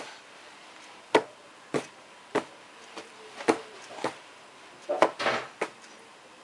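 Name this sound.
clicks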